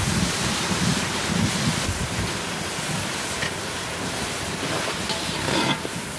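Red lentils bubbling and hissing in a frothing liquid in a steel karahi, with a steady sizzle. A spoon clicks against the pan a couple of times near the end.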